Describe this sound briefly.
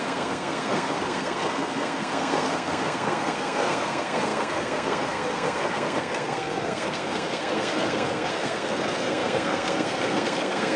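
Narrow-gauge diesel locomotive DC121 running steadily, heard from inside its cab: engine drone mixed with the wheels rolling on the rails.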